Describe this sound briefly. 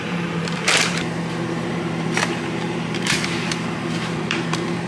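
Food-prep handling noises as a tortilla pizza is assembled by hand: a few brief rustles and sharp clicks.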